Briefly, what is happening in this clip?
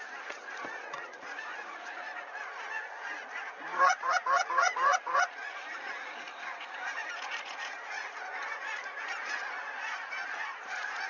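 Large flocks of geese, many of them snow geese, calling overhead as a steady din of honks.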